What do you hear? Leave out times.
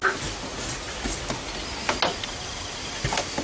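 A brush dabbing and pressing fibreglass resin into a glass-fibre mat patch over a hole in a car's steel floor pan.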